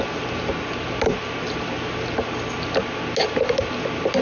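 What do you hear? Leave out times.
Creamy noodles being tossed in a glass bowl with a metal serving utensil and a plastic spatula: soft wet squishing, with a few sharp clinks against the glass.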